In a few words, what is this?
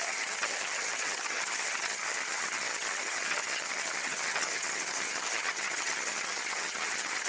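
applause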